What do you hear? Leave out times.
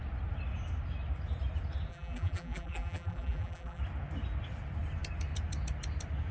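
Backyard hens in a run: light pecking clicks and a few faint soft clucks over a steady low rumble.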